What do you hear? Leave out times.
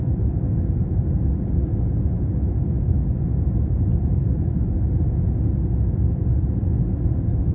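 Steady cabin noise of a jet airliner on approach, heard from inside the passenger cabin: a deep, even rush of engines and airflow.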